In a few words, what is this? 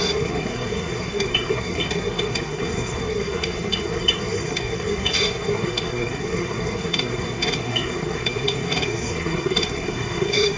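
dosimeter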